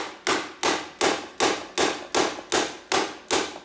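Hand hammer striking the metal chain case of a Poulan front tine tiller held on an anvil. The blows come at a steady pace of about three a second, each a sharp metallic strike that rings briefly.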